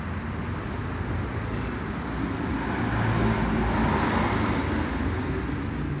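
Steady street traffic noise, swelling for a second or two about three seconds in as a vehicle passes.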